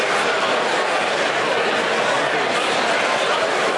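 Steady babble of a festival crowd: many people talking at once, with no single voice standing out.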